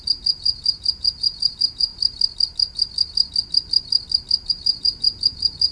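A cricket chirping steadily: short, high-pitched chirps repeating evenly about five or six times a second.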